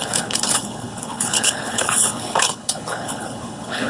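A foil trading-card pack wrapper crinkling and being torn open while cards are handled. It is soft rustling with a few sharp crackles, the loudest about two and a half seconds in.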